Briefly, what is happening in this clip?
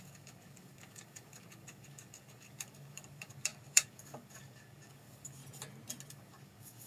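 Scattered small metallic clicks and clinks as aluminium angle pieces and small machine screws are handled and set down on a steel-topped workbench.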